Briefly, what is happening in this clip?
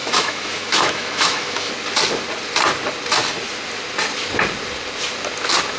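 Chef's knife slicing spring onions on a white plastic cutting board.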